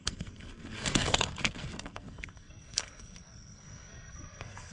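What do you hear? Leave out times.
Handling noise of gear and a fish on a plastic kayak.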